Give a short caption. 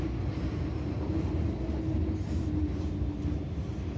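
MTR M-Train heard from inside the car, running with a steady heavy rumble as it pulls into a station.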